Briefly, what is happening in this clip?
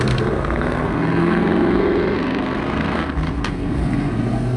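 Performance car engines revving and accelerating away, their pitch rising and falling.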